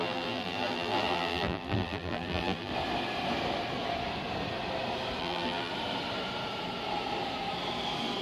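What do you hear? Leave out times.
Taipei Metro C321 train arriving at an underground station, its Siemens GTO-VVVF propulsion giving a whine of several tones as the cars roll past and slow.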